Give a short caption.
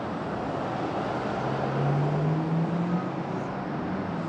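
Road traffic on a city street.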